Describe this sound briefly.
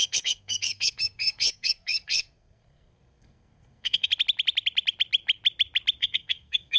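Leafbird (cucak ijo) lure call.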